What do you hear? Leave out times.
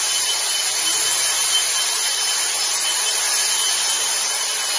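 A steady mechanical noise with a thin high-pitched whine over it.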